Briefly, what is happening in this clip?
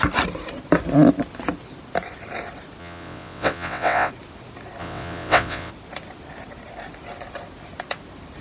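Cardboard box and its packaging being handled and pried at to free a Breyer model horse: scratching and rustling with scattered sharp clicks.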